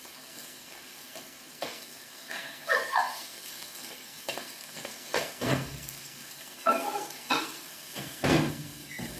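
Food sizzling on a Korean barbecue grill, with a string of sharp clinks and knocks of utensils against the pan and dishes, the loudest about three quarters of the way through.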